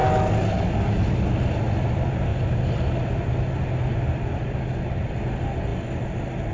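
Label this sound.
freight train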